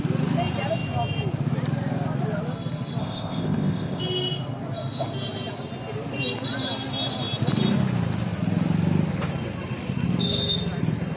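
Crowd chatter from many people talking at once, mixed with street traffic: motorbike and car engines running, with a few short high toots.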